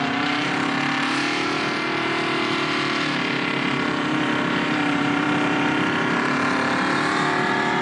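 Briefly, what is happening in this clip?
Heavy diesel engines of classic earthmoving machines working.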